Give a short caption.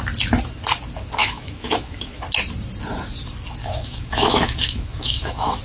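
Close-miked chewing of a mouthful of raw baby spinach salad with ranch: wet crunching with many short, crisp bites.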